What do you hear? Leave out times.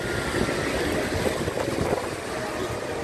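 Steady outdoor waterfront noise: wind on the microphone and the rumble of distant road traffic, with small waves at the shore.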